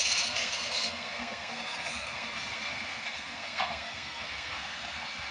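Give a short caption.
Train running past on the rails, a steady rumble and rattle of wheels on track.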